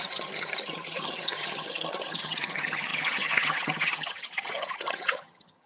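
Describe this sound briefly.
A stream of water pouring and splashing into the shallow water at the bottom of a large earthenware jar as the jar fills.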